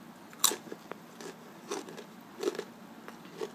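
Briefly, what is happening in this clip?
A boy biting and chewing Takis rolled corn tortilla chips.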